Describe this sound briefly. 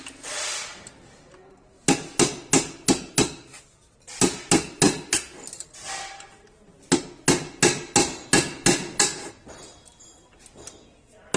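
Hammer striking a thin steel rod held against the check nut on a power tiller gearbox shaft, driving the nut tight.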